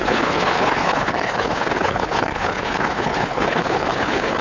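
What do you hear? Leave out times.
Go-kart engine running under throttle on track, its pitch sliding down and back up as the kart brakes and accelerates through corners, over a steady rushing noise from wind on the onboard microphone.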